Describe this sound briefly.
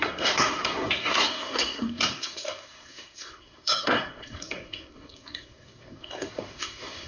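Spoons clinking and scraping against ceramic bowls and a frying pan during a meal, in scattered, irregular clicks and scrapes.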